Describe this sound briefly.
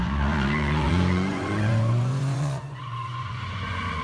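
A car drifting.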